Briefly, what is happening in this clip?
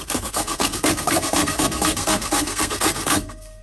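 An apple being grated on a stainless steel box grater over a steel bowl.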